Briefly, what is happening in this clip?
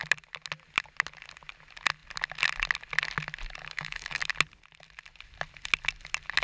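Dense, irregular crackling and clicking right on the camera as it is carried through rain and waterfall spray, coming and going.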